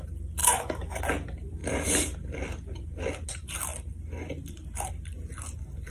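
A person chewing crunchy snack chips: a run of irregular crunches, a few sharper than the rest.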